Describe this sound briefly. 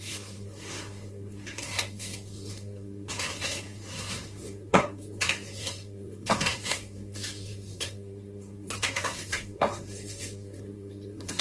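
Knife cutting a red onion held in the hand over a pot, pieces falling in: scattered light clicks and taps, over a steady low hum.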